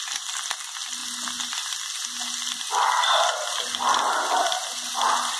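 Beet chunks frying in a little oil in a nonstick wok, sizzling steadily, with the sizzle swelling louder several times from about three seconds in.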